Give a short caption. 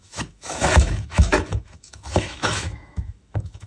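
Knife slicing peeled eggplant into strips on a wooden cutting board: irregular strokes and taps of the blade through the flesh onto the board.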